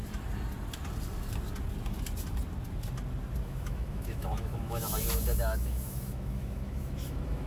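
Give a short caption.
Car cabin noise while driving: a steady low rumble of engine and road heard from inside the moving car.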